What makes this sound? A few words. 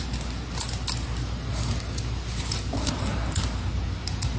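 pliers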